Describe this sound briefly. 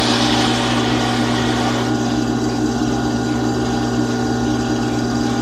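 Electric pottery wheel motor humming steadily as the wheel head spins.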